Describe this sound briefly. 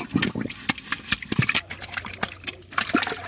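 Catfish thrashing in shallow muddy water: irregular wet splashes and slaps, with frequent short clicks.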